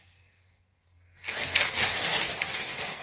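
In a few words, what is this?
plastic bag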